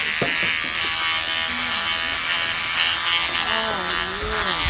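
Cordless electric beard trimmer buzzing steadily as it is worked over the mustache and beard.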